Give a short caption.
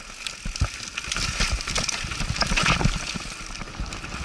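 Mountain bike riding down a rough dirt and leaf-covered singletrack. The tyres crunch over dirt and leaves, with frequent knocks and rattles as the bike hits bumps.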